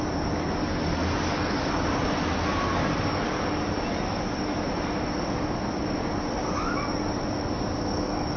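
Evening outdoor ambience: a steady, high-pitched insect chirr over a steady low hum and a faint wash of distant town noise.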